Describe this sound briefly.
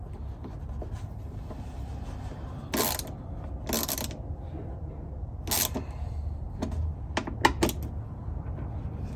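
Scattered clicks, knocks and rattles of hard plastic as speaker wire is pushed and worked into the plastic wire track of an Indian Challenger saddlebag lid.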